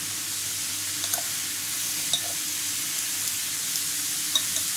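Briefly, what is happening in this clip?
Thin slices of beef sizzling steadily on a hot tabletop grill plate.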